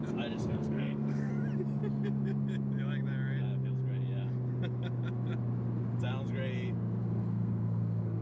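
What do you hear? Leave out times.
Subaru WRX STI's turbocharged flat-four with an aftermarket exhaust, heard from inside the cabin as the car accelerates hard.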